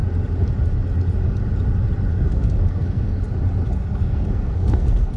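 Steady low rumble of road and engine noise inside a moving car's cabin, with a faint click near the end.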